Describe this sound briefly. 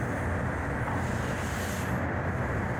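Steady compressed-air hiss of a paint spray gun laying down clear coat, over the rush of the spray booth's air.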